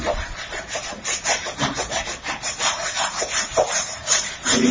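Rapid rubbing strokes on wood, worked by hand, about four strokes a second, starting about a second in.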